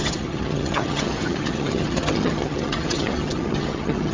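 A conveyor carrying loose waste cardboard and packaging runs with a steady mechanical hum and irregular rattles and clicks.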